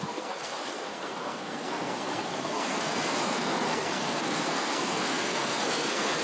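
Small waves breaking and washing up the sand at the water's edge: a steady rush that grows louder a little before halfway through.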